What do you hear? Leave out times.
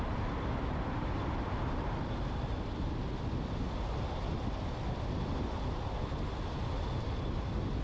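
A car driving along at a steady speed: even tyre and wind noise.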